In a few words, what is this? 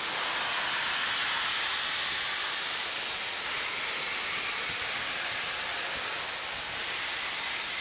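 steam locomotive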